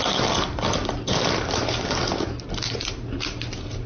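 Crinkly candy wrappers being handled and opened: small individually wrapped Super Lemon hard candies. Dense crackling for the first second or so, then sparser, quieter crinkles.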